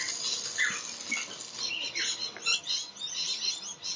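Electric arc welder crackling and hissing while welding a steel rail, stopping a little under two seconds in. After it stops, birds chirp and call in short bursts.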